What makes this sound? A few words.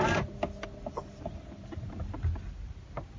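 car engine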